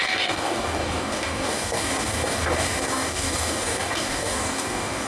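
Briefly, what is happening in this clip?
Sliced onions frying in a little oil in a kadhai, sizzling steadily while a spatula stirs them. The spatula scrapes against the pan.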